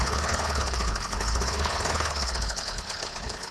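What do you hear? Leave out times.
Fiat 1.3 Multijet 16-valve turbodiesel four-cylinder running with a fast, ugly knock that gets heavier when revved.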